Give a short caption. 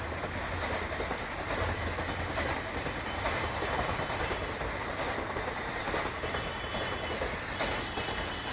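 A WCAM-1 electric locomotive's horn sounds one long blast as an express train races through.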